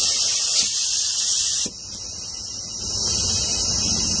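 Compressed air from a 100 PSI airline hissing into the cylinder of a Briggs & Stratton 675 Series engine held at top dead center on the compression stroke, and escaping: a lot of air is blowing straight out, a sign the cylinder is not sealing. The hiss is louder for about the first two seconds, then settles to a steadier, slightly quieter hiss.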